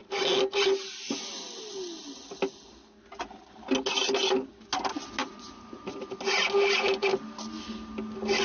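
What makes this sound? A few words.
electric drill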